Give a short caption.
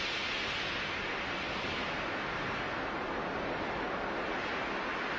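Strong storm wind rushing loudly over the microphone, a steady roar of noise with no voices.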